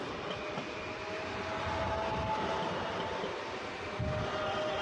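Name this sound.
train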